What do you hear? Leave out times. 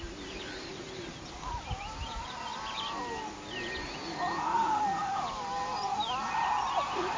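Lion cubs growling at one another while jostling to suckle from the lioness.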